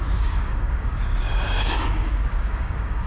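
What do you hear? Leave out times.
Steady low rumble.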